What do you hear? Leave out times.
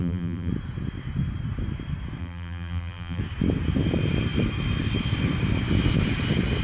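KC-135 Stratotanker's four jet engines coming in to land and rolling past on the runway: a deep rumble under a high whine. The whine bends in pitch as the plane passes.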